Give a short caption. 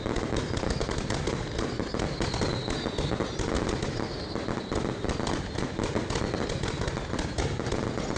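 Fireworks fired at close range from ground launch racks in a continuous barrage: rapid, overlapping bangs and crackling with no let-up.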